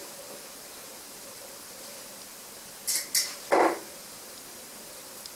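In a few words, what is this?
darts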